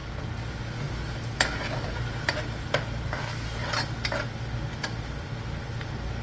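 Metal spoon scraping and clinking against the side and bottom of a large metal pot while stirring a thick curry spice paste, with several sharp knocks at irregular moments. A steady low hum runs underneath.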